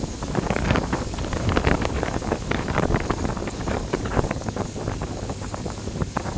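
Wind buffeting the microphone of a camera on a moving motorcycle, in irregular gusts, over the low rumble of motorcycle engines.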